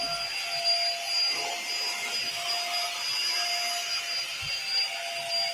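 Corded stick vacuum cleaner running steadily on a carpet: a constant rush of air with a high-pitched whine from the motor.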